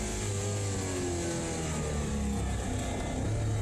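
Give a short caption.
LS6 V8 in a Porsche 914 being driven hard through an autocross course, heard from inside the cabin, its revs rising and falling over and over through the turns.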